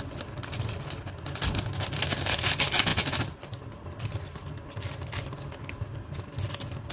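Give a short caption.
Plastic sauce sachets crinkling as they are handled.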